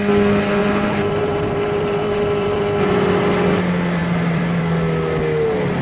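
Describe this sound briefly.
Outboard motor running at a steady speed, driving a small johnboat along.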